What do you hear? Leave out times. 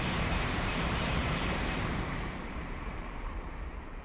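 Tokaido Shinkansen trains passing through the station at high speed: a loud rushing noise of air and wheels on rail.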